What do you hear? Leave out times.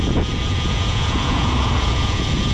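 Wind rushing over the microphone of a road bike's handlebar camera at about 30–40 km/h: a steady, loud low rumble, with the hiss of the tyres on damp asphalt underneath.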